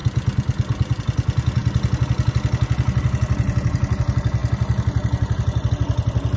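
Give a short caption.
Small boat's engine running steadily under way, with a fast even chugging pulse.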